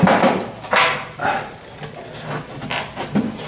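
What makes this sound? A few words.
air ratchet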